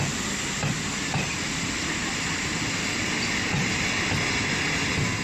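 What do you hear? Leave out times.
DT668 steam locomotive approaching and passing, its steam hiss building to a peak.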